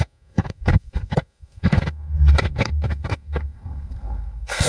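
A series of about a dozen sharp, irregular knocks and clicks, with a low hum under them from about two seconds in.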